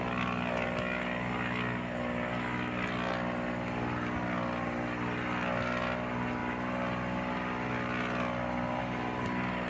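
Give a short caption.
Motorised outrigger boat (bangka) engine running steadily under way, a constant drone with a hiss over it.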